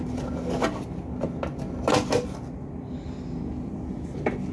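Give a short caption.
Handling clatter: a handful of sharp clicks and knocks as circuit boards and the plastic drive housing are moved about on a workbench.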